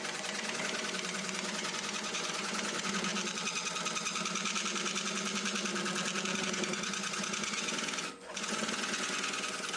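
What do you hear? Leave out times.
A turning tool cutting the inside of a spinning wooden sphere on a lathe, making a steady scraping cut over the lathe's hum.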